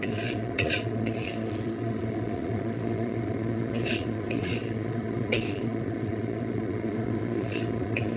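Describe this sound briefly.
Water spinach and quail eggs sizzling in a hot wok with a steady hiss, broken by a scattering of sharp clinks of a utensil against the wok and bowl.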